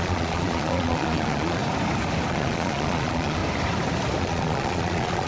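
Water cascading and splashing between rocks close to the microphone: a steady, loud rushing noise.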